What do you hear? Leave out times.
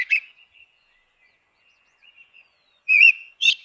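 Grey-winged blackbird singing.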